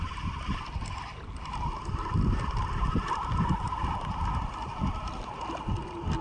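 Daiwa spinning reel being cranked steadily to bring in a hooked fish, a continuous gear whine that stops near the end, with wind buffeting the microphone.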